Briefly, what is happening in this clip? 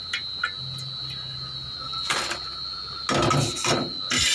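Perforated steel frying ladle clinking and scraping against an aluminium kadai and a steel colander as fried pappadam pieces are scooped out of the oil and tipped into the colander. It is a series of sharp metal clanks.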